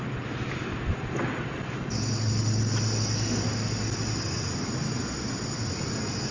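Insects calling in a steady, high-pitched chorus that grows louder about one and a half seconds in, over a low, steady background hum.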